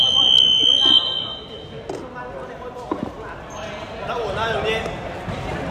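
A steady high-pitched signal tone lasting about a second, like a referee's whistle or game horn, followed by a few sharp knocks of a basketball bouncing and players' voices in a large, echoing sports hall.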